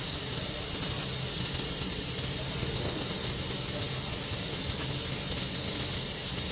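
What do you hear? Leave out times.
Steady machine-shop background hiss and hum.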